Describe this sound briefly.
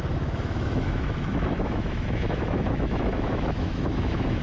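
Motorcycle engine running while being ridden, with wind buffeting the microphone.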